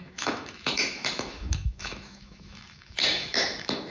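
Metal taps on tap shoes striking the floor: a run of light taps in the first second and a half, then three sharp, evenly spaced taps near the end.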